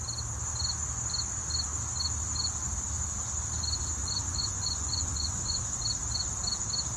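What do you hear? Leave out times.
Insects calling.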